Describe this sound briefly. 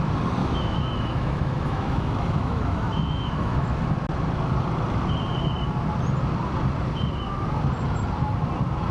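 Motorcycle engine running at low speed in slow, dense traffic.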